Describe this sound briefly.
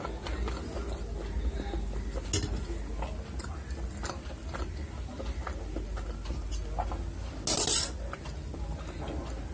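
Steel spoon clinking and scraping on a steel plate of pasta: a few scattered sharp clinks.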